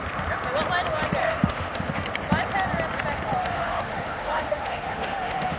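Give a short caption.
Hoofbeats of a horse running on a grass arena, with people talking in the background.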